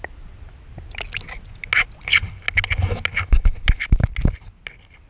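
Handling noise from a GoPro in its waterproof housing as it is moved through pond water and lifted out: a quick run of clicks, knocks and water sloshing, with heavy thumps about three to four seconds in, then a few scattered clicks.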